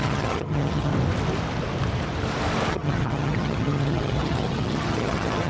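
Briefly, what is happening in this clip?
Aerial fireworks bursting.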